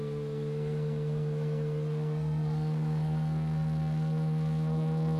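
Outboard motor driving an aluminium jon boat along at speed: a loud, steady drone that climbs slightly in pitch, with wind buffeting the microphone. It cuts off suddenly near the end.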